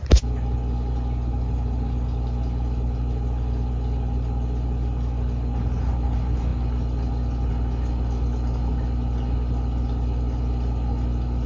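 A sharp smack as a hand hits the camera, then the steady hum of an aquarium pump, unchanging in pitch and level.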